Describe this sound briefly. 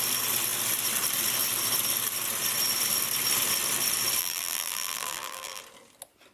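Atlas 618 lathe running, taking a light turning cut on a small metal shaft: a steady whir of the spinning chuck and drive.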